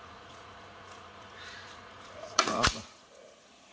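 Pioneer RT-1020H three-motor reel-to-reel tape deck winding tape at speed with a steady whir, then the transport clunking to a stop about three seconds in, after which the whir dies away.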